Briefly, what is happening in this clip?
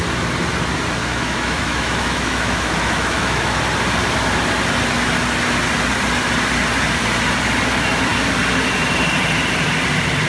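Aircraft ground air-conditioning unit (AC 2030DE) running steadily: a continuous engine and blower noise that holds at one level.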